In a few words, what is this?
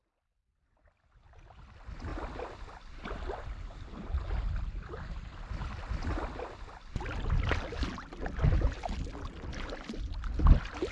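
water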